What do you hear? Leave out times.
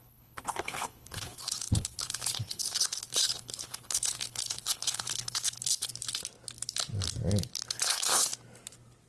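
Foil wrapper of a Magic.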